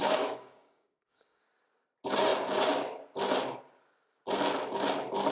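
Work Sharp Ken Onion Edition belt knife sharpener, fitted with its blade grinding attachment, running in about eight short bursts of under a second each, with a pause of about a second after the first two. The belt is being run briefly, again and again, while its tracking is adjusted so that it runs in the centre of the attachment.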